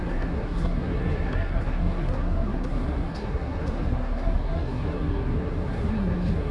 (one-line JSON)
{"title": "Xinwuri Station, Taichung City - In the station hall", "date": "2016-03-27 17:34:00", "description": "In the station hall", "latitude": "24.11", "longitude": "120.61", "altitude": "28", "timezone": "Asia/Taipei"}